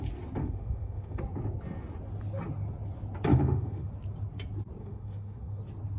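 Light knocks and rubbing as the rear window glass of a Honda Del Sol is shifted and pressed into its frame by hand, with one louder knock about three and a half seconds in, over a steady low hum.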